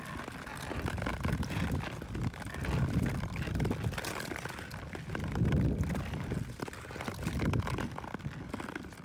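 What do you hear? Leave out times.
Touring skate blades scraping and gliding over clear black lake ice, stroke after stroke, in an uneven rhythm.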